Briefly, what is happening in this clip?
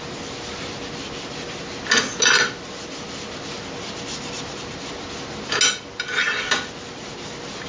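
A cloth rag rubbing lubricant along a steel lathe bar, in short scratchy wiping strokes.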